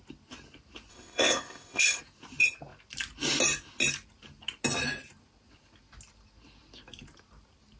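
Metal fork clinking and scraping against the food container while food is scooped up: about half a dozen sharp clinks, a few ringing briefly.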